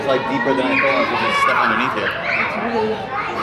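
Children playing, with overlapping children's voices and chatter.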